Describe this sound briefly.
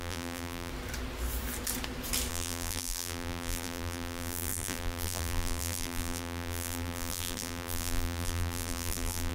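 Trading cards and a plastic card sleeve being handled on a table: short, scattered scratchy clicks and rustles.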